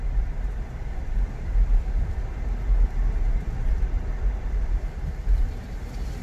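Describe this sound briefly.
Car driving along: a steady low rumble of engine and tyre noise, with a few brief louder bumps.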